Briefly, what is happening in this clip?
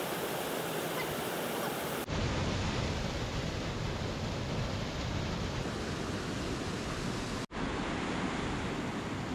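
Rushing mountain river, a loud steady rush of water.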